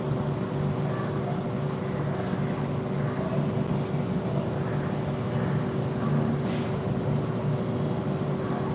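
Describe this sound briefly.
Steady mechanical hum with a few held low tones, unchanging throughout.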